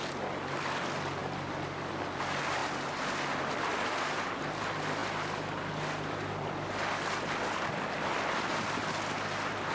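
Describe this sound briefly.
A small inflatable boat's motor running at a steady low hum that steps in pitch a couple of times, under the rush and slap of water along the hull. Wind buffets the microphone.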